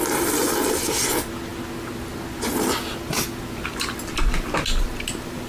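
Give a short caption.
Someone eating tteokbokki at close range.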